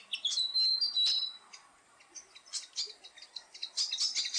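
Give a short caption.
Malaysian pied fantails calling at their nest: repeated bursts of high, squeaky chirping phrases.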